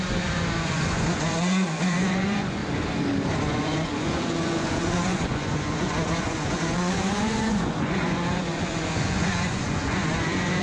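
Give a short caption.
125 cc two-stroke KZ shifter kart engine heard onboard at racing speed, its revs rising and falling again and again through the lap.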